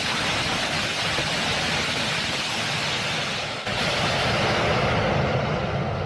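Aerospike solid rocket motor burning HTPB composite propellant, firing on a static test stand: a loud, steady roar of exhaust noise. It dips briefly about four seconds in and begins to ease near the end as the regressive burn tails off.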